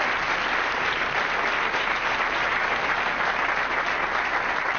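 Live audience applauding, a steady, dense patter of many hands clapping.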